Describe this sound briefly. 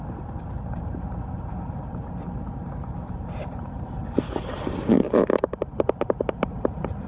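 Fishing boat's engine running steadily, a constant low hum.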